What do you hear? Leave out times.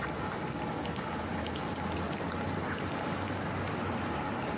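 Cats crunching dry kibble, a run of small irregular crunches and clicks over a steady low background hum.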